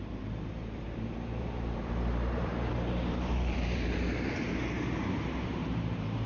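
A motor vehicle with a low engine hum passing by off to the side, swelling to its loudest about three and a half seconds in and then fading, with tyre and road hiss dropping in pitch as it goes past.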